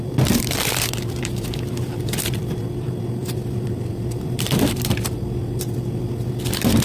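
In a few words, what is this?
labels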